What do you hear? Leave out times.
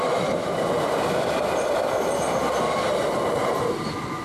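Arriva regional train passing over a level crossing.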